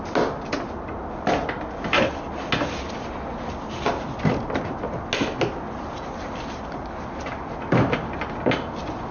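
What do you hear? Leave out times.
Hard plastic trim and cover pieces being worked into place by hand: irregular sharp clicks, knocks and clatter, some in quick clusters, as the plastic is bent, pushed and snapped onto its mounting pins.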